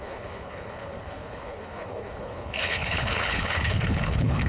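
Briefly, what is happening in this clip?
Ripmax WOT 4 Mk2 Foam-E model plane rolling out through grass on landing.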